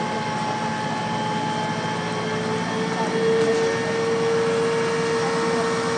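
Mobile crane running steadily with a mechanical hum and a thin whine that grows stronger about two and a half seconds in.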